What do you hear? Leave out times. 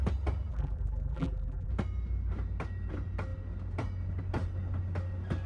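Metra bilevel commuter cars rolling past close by.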